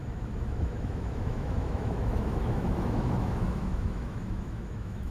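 A car passing on the street: its tyre and engine noise swells to a peak about halfway through, then fades away.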